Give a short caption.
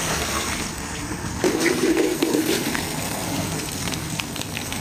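Sliced onions sizzling in hot oil and ghee in a large aluminium pot, stirred now and then with a perforated metal skimmer. The onions are being fried slowly towards golden brown.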